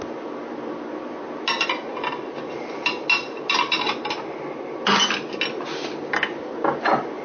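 Short clusters of sharp metallic clicks and clinks as a Kukko puller's threaded spindle is turned down against a speedometer needle hub, drawing the tightly press-fit needle up off its thin shaft until it pops off. The loudest click comes about four and a half seconds in.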